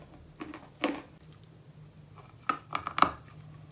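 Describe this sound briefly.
Chalk being bitten off a large block and chewed.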